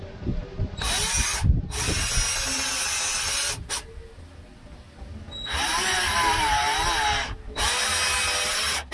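Cordless drill boring a hole into a small plastic reflector housing, in two runs of a few seconds each, each broken by short stops. The pitch wavers in the second run as the bit bites into the plastic.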